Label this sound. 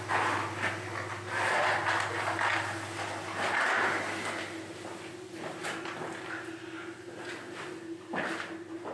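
knocking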